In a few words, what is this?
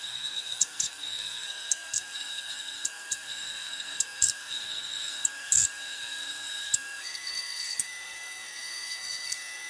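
shop vacuum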